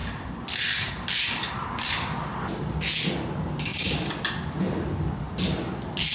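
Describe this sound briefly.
Hand ratchet wrench worked back and forth, its pawl clicking in short bursts on each back-stroke, in quick runs of two to four strokes with pauses between. It is running down the lifter-tray retainer bolts on the engine block before they are torqued.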